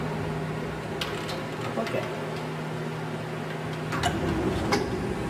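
Haas Mini Mill CNC milling machine humming steadily, with a few faint clicks scattered through.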